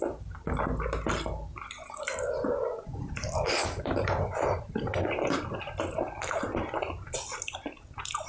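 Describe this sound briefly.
Close-miked chewing and wet mouth sounds of a person eating rice and chicken curry, with many small sharp clicks. Squishing as fingers mix soft rice and curry on a steel plate.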